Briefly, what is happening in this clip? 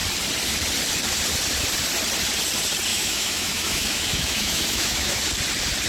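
Steady rain falling on a wet city street.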